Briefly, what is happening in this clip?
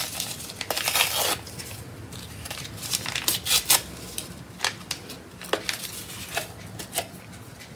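Two paper packets of unflavored gelatin being torn open and crinkled as the powder is shaken out, in irregular rustles and rips.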